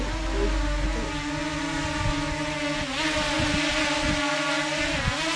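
DJI Mini 2 drone's propellers and motors whining steadily in flight, the pitch wavering slightly as it manoeuvres. About two and a half seconds in, a louder hiss of rushing air joins the whine as the drone hovers close above the grass.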